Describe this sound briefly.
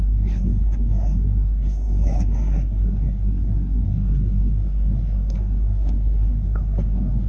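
Silkie chicks peeping together, a dense chorus of high chirps.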